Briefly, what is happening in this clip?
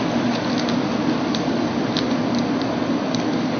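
Steady low room hum with a scatter of faint, short ticks from small handling sounds: fingers moving small polymer-clay charms about on a paper towel.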